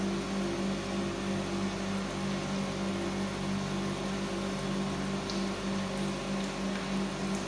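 Steady electrical hum of an induction melting furnace over an even hissing noise while molten metal pours from its tilted crucible into a ladle, with a few faint clicks.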